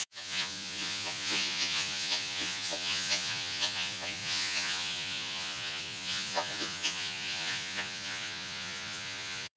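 Chicken pieces and garlic sizzling in hot oil in a stainless steel wok, with a wooden spatula scraping and knocking against the pan as the chicken is stirred. This is the sauté stage of chicken adobo, browning the raw chicken before the liquids go in. The sound cuts out for a moment just after the start and again near the end.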